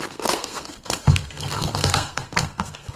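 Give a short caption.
Cardboard box and packaging being opened and handled: irregular crinkling and rustling, with a few louder knocks.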